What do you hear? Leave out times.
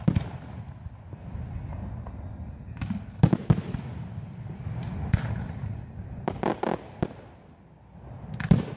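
Aerial fireworks shells launching and bursting.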